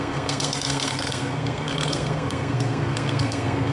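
Black marker pen scratching on paper in short strokes: a quick run of scratches in the first second and a half, then scattered single ticks. A steady low hum runs underneath.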